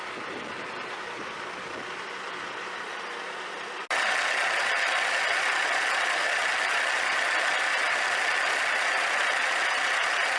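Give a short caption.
Cummins ISX 14.9L straight-six turbo diesel of a semi truck idling steadily.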